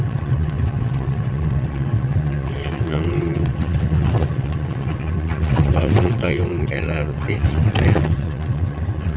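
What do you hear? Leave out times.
Steady low rumble of a moving bus's engine and tyres heard from inside the cabin at expressway speed, with indistinct voices at times.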